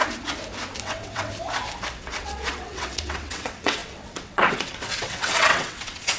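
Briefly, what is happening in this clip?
Gloved hands prying and peeling mould pieces off a cast sculpture head: irregular clicks, crackling and scraping.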